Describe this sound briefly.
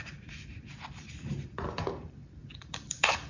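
Light scraping and scattered clicks from a small clear plastic watch-dial case being handled while a pocket-knife blade slits its seal.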